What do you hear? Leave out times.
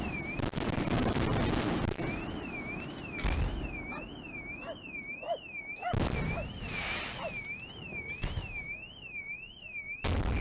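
Aerial fireworks bursting with loud booms and crackle.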